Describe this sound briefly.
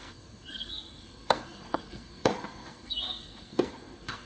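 A tennis ball being struck by rackets and bouncing during serves and rallies.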